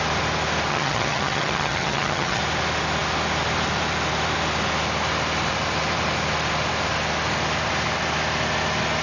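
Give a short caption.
A light aircraft's engine and propeller droning steadily in cruise flight, heard from inside the cabin: a constant low hum over a steady rush of noise.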